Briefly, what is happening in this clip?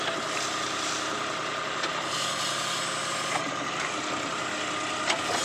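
Farm tractor's diesel engine running steadily while driving a BULL tractor-mounted backhoe as it digs soil, with a few short knocks and a couple of brief stretches of hiss.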